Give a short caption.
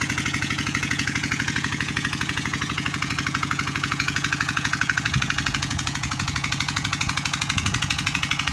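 Engine running steadily at an even speed, a fast, constant low throb that does not rise or fall.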